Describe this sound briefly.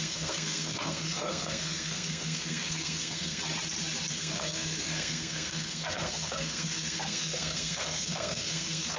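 Chopped garlic sizzling in a little hot oil in a nonstick wok, the early sauté stage, while a silicone spatula stirs it with scattered scrapes and taps against the pan.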